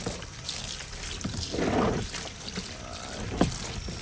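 Water pouring into a bucket as it fills, with a sharp knock about three and a half seconds in.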